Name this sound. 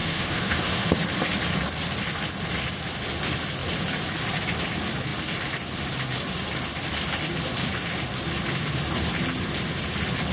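thunderstorm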